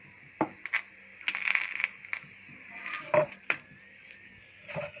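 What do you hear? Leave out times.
A metal spatula clicking and scraping on a hot griddle pan as a chapati is turned over.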